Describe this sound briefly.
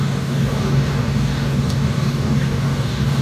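A steady low hum, with cornstarch being chewed in the mouth.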